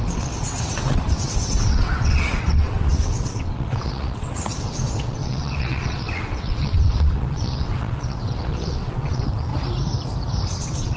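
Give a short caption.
Birds chirping and calling, many short calls overlapping at a low level, with a few soft low thumps.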